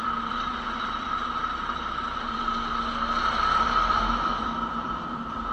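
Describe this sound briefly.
Semi-truck's diesel engine running at low speed, a steady drone with a constant hum.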